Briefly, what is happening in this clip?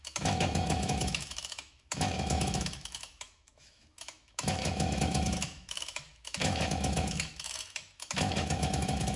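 Husqvarna 252RX brushcutter's two-stroke engine being pull-started again and again.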